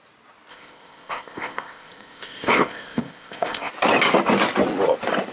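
Scattered footsteps and scuffs over loose bricks and straw, getting busier about three and a half seconds in. Near the end come clicks and a clunk as the door handle of an old Volvo 245 is pulled and the door unlatched.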